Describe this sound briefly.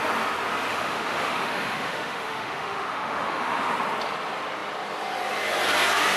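Street traffic going by.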